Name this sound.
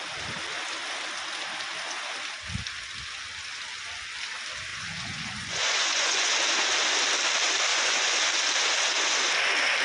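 rain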